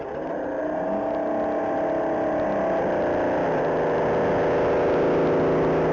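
Radio-controlled scale truck driving toward the camera on asphalt: a steady motor drone that grows louder as it approaches, its pitch dropping slightly about halfway through.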